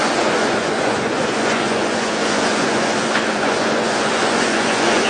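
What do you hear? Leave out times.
Steady rush of sea water breaking along the hull of a fishing boat under way, with a faint steady hum underneath.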